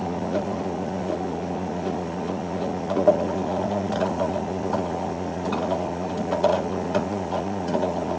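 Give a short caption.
Beko WM6103 front-loading washing machine running its drum slowly with a steady motor hum, with scattered light knocks from the single item tumbling in the drum, in the spin stage after the wash.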